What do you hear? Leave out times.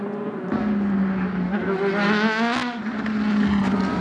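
Trackside sound of LMP2 prototype race car engines running through a corner.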